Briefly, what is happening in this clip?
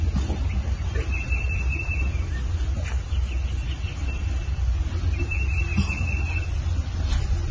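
Calico kitten purring steadily as a deep, low rumble.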